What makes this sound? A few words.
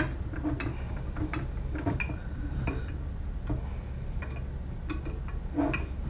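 screwdriver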